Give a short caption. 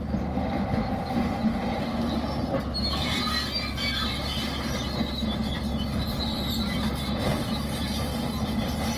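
Shantui crawler bulldozer working, its diesel running steadily under the high metallic squeal and clank of its steel tracks.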